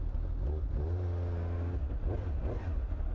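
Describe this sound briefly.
Suzuki GSR 750 motorcycle's inline-four engine pulling away and accelerating.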